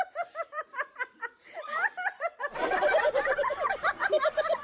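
Women laughing in quick, high-pitched bursts, growing louder and fuller, with several people laughing at once, from about three seconds in.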